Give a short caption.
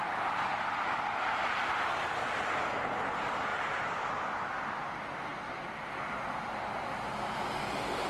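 Motorway traffic: lorries and cars passing in a continuous rush of tyre and engine noise.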